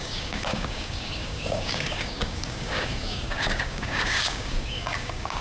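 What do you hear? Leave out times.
Unboxing handling noises: paper and packaging rustling, with scattered light clicks and taps against a cardboard box as items are lifted out.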